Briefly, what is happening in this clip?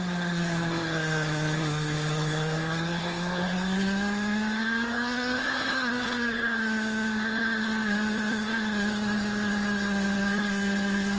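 Suzuki Bandit S 600's inline-four engine under way on track, its pitch rising and falling as the rider accelerates and eases off through the corners.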